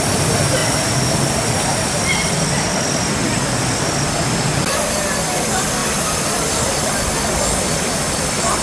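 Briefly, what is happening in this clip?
Outdoor background ambience: faint, distant human voices over a steady hiss.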